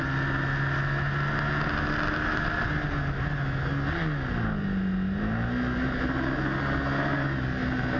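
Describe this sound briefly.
Ducati Hypermotard's 821cc Testastretta V-twin engine heard close up from on the bike at track speed, revving up and down as it is ridden hard through corners.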